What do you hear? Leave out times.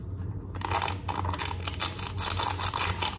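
Plastic-foil instant-coffee sachets crinkling and rustling as their powder is shaken out into a glass mug.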